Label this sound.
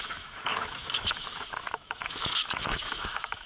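skis on snow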